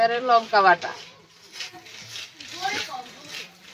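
Speech: a voice talking briefly near the start, then quieter talk.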